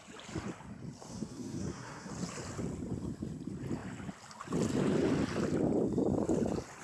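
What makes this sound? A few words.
wind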